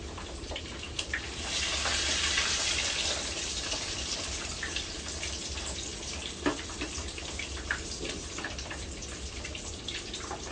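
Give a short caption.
Pieces of mud carp frying in hot oil in a pan over a below-medium flame: a steady sizzle with scattered crackles and pops.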